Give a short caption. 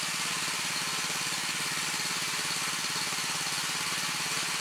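Weima WM 900 7-horsepower walk-behind tiller running steadily, its rotary tines working through hard, compacted soil.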